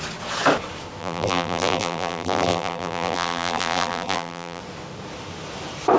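Stiff paper and card parts of a large paper model being handled and pressed into place: a string of hollow knocks and scrapes, the loudest about two seconds in, and one last sharp knock near the end.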